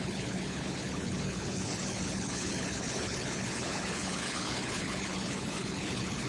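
Steady road noise from a moving car on a wet street: tyres hissing on the wet pavement over a low steady hum, swelling briefly about three and a half seconds in as another car passes close by.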